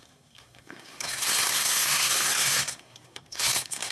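Silver Reed LK150 knitting machine carriage pushed across the needle bed, knitting a row of tuck-stitch pattern: a mechanical rasp lasting about a second and a half. A shorter burst from the carriage follows near the end.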